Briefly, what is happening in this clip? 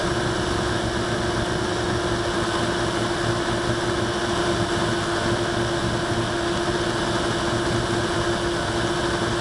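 Blade 350QX quadcopter's brushless motors and propellers, heard through the drone's own onboard camera, humming steadily at a constant pitch as it hovers at altitude.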